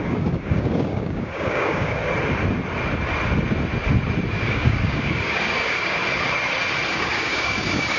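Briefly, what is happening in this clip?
Twin-engine jet airliner on landing approach.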